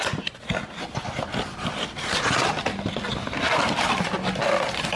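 Cardboard trading-card blaster box being opened by hand: scraping and rustling of the cardboard and the card packs inside, in a few short bursts among small clicks.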